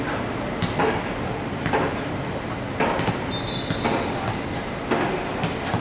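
Open-air ambience of a field hockey match on artificial turf: steady background noise with scattered short knocks and calls about once a second, and a brief high steady tone about three and a half seconds in.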